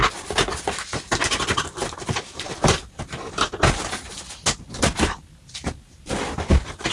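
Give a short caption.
A cardboard box being opened by hand: irregular scraping, tearing and rustling of packing tape and cardboard.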